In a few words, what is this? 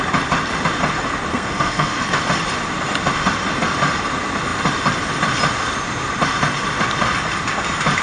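freight train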